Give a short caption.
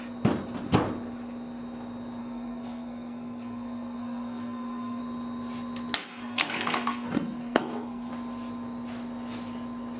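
Wooden blocks and metal clamps knocking and clattering on a workbench in irregular clusters, over a steady machine hum.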